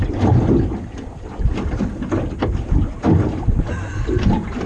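Wind buffeting the microphone, with irregular knocks and bumps on the aluminium boat's hull.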